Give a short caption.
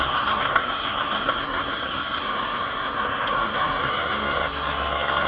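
Green antique farm tractor's engine running steadily under way, heard from on board.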